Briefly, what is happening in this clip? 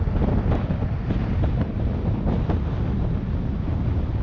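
Heavy wind buffeting a bicycle-mounted camera's microphone during a high-speed downhill ride: a steady low rumble that swells and flutters in gusts.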